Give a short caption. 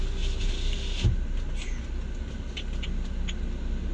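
Steady low rumble of a running car heard from inside the cabin.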